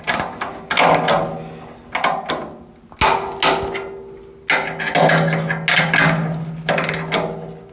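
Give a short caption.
Ratchet wrench on a socket and extension clicking in repeated short strokes as a steering-rack mounting bolt is run down.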